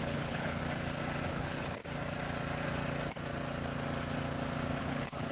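Tractor engine running steadily, with three brief dropouts in the sound.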